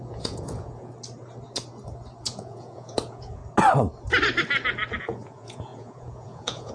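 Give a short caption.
Metal spoon clinking and scraping against a glass jar and a ceramic plate while scooping a topping onto slices of unripe green mango, with crunchy bites and chewing between.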